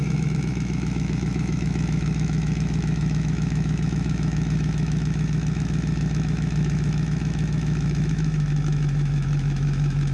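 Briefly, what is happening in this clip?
Ski race boat's engine running at low speed.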